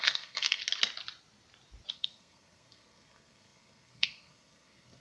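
Crinkling of a foil sweet wrapper being handled, a dense crackle for about a second and a half, then a few faint isolated clicks.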